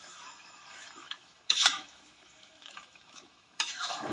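Metal spatula stirring and turning spice-coated chicken pieces in a steel wok: wet squelching of the thick paste with scrapes of the spatula against the pan, two louder scrapes a little under 2 s in and near the end.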